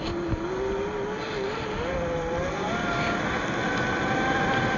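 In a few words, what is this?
RC car motor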